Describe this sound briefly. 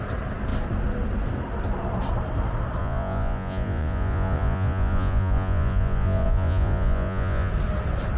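Wind buffeting the camera microphone outdoors.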